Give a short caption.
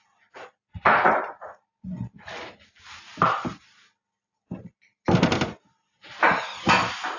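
Meat cleaver chopping raw meat on a cutting board.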